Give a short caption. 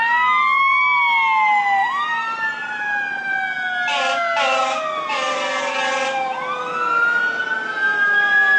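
Several emergency-vehicle sirens from responding fire engines and police cars, wailing and overlapping, their pitch rising and falling.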